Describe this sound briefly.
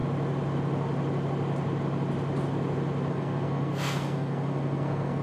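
Diesel engine of a parked fire engine running steadily as a constant drone.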